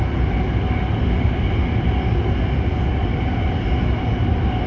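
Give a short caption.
Tokyo Metro Namboku Line subway train running at steady speed through the tunnel, heard from inside the passenger car: a constant low rumble of the running gear on the rails, with faint steady high tones above it.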